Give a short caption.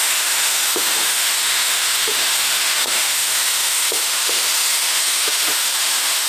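Pork large intestines and green bell peppers sizzling steadily in a hot wok, with many short scrapes and taps as a wooden spatula stirs them against the pan.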